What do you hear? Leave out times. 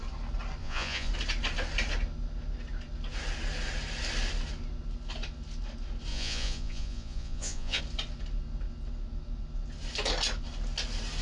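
A monitor lizard clambering into a shallow plastic paddling pool: its claws click and scrape on the plastic, and water sloshes and splashes as it wades, in irregular bursts with a cluster of sharp clicks late on.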